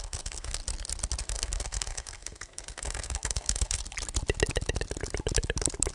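Fingers quickly tapping and clicking the keys of a low-profile white wireless keyboard held right up to the microphone, a dense, continuous patter of small clicks.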